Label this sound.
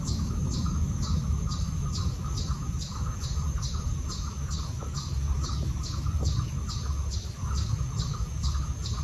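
insect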